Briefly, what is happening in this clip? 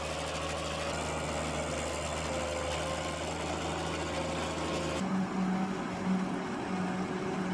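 County 1124 tractor's diesel engine running steadily under load while it pushes and levels chopped maize.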